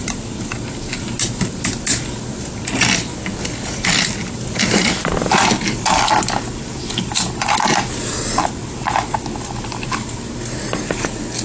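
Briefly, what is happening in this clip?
Plastic toy train pieces, a Trackmaster Thomas engine and its trucks, handled on a wooden table: sharp clicks and knocks as they are picked up and set down, with short scrapes and rattles between.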